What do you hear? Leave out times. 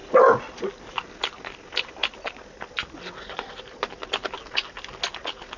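Close-miked eating.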